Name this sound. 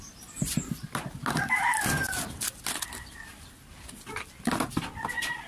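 toothbrush scrubbing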